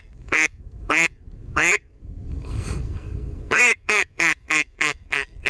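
Mouth-blown duck call giving mallard-hen quacks: four separate quacks, then a quick run of about seven quacks at about three a second.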